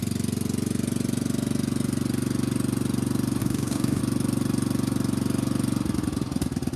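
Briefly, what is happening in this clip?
Craftsman riding mower's small engine running as the mower is driven away and back.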